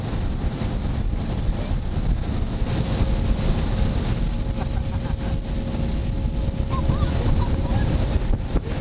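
Wind buffeting the microphone and water rushing under a towed tube, over a faint steady drone from the outboard motor of the towing boat.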